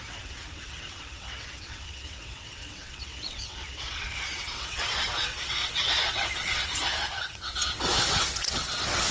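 Birds calling, getting louder and busier in the second half, with a sharp knock near the end.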